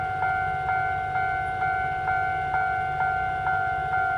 On the railroad crossing, The train runs through, Traffic sound
Zoom H2n MS+XY